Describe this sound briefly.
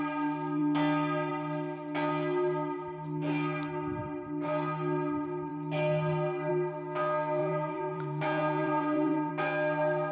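Middle bell of a three-bell Capanni peal cast in 2009, rung swinging (a distesa) for the midday call.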